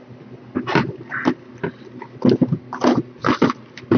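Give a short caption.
Sealed cardboard trading-card hobby boxes being handled and restacked.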